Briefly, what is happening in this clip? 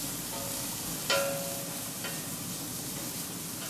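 Ostrich steaks sizzling on the grates of a gas grill, with a wooden spoon stirring and knocking in a steel pot and a few sharp clicks.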